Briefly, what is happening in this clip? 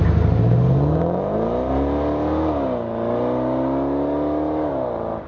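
Chevrolet Camaro SS V8 accelerating hard.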